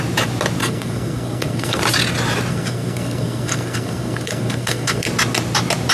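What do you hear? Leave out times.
Scissors cutting through folded cardstock.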